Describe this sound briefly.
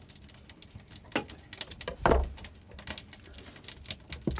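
Scattered light clicks and clinks of plates and cutlery at a meal.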